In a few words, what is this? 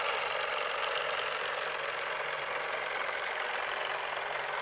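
steam engine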